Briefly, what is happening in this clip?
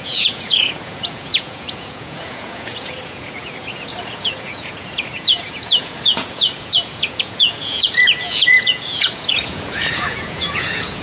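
Small birds singing faintly.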